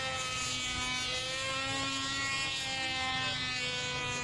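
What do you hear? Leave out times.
Cox Black Widow .049 glow engine on a small RC model plane in flight, a high buzzing whine whose pitch rises and falls slightly as the plane flies about.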